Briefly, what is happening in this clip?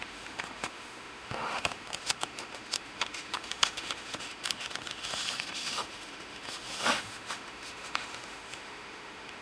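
Packaging of an album crinkling and crackling as it is handled and unwrapped.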